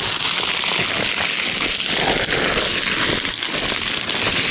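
Loose scree stones crunching and sliding under hiking boots on a fast descent of a steep scree slope: a continuous gritty rattle of small rocks, full of tiny clicks.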